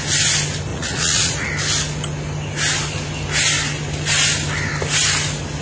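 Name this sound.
broom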